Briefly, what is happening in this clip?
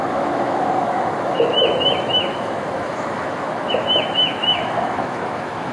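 Songbirds scolding a perched red-shouldered hawk, a mobbing alarm.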